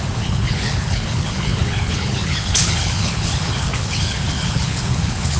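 Outdoor tree-canopy ambience: a steady low rumble with faint, scattered bird chirps, and one sharp click about two and a half seconds in.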